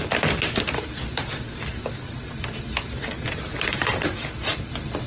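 A Shiba Inu rummaging and licking inside a plastic dog-food bag: irregular crinkling and crackling of the bag, with a few sharper, louder crinkles.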